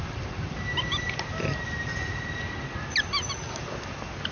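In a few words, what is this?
animal calls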